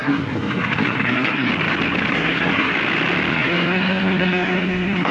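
Avro Lancaster bomber's piston engines droning steadily, with a low steady hum joining about three seconds in. The sound changes abruptly just before the end.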